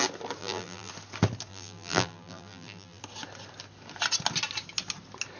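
Zipper of a hard-shell goggle case being run open, then two sharp clicks and a run of small clicks and scrapes as plastic FPV goggles are handled and lifted out of the case.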